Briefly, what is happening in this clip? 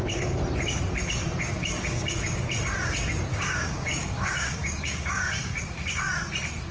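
Chinese bamboo partridge giving an unusual call.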